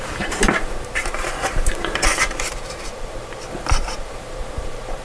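Fingers handling small plastic model-kit parts: scattered light clicks and rubbing of plastic against plastic as a cockpit part is offered up to a fuselage half.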